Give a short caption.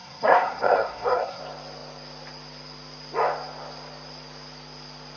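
A dog barking.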